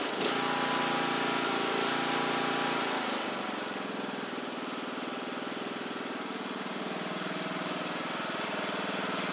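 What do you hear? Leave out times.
Craftsman LT1500 riding mower's replacement Briggs & Stratton engine running with the mower blades engaged for a test. The engine note shifts a few times.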